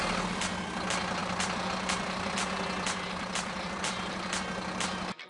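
Toy truck's engine sound: a steady hum with a regular click about twice a second, cutting off abruptly near the end.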